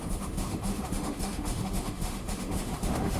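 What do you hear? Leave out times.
Vintage stationary engines running with a steady, rapid exhaust beat.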